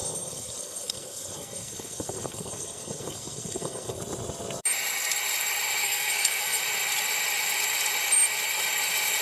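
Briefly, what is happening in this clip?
Coal-fired miniature live-steam locomotive. Its firebox fire rumbles.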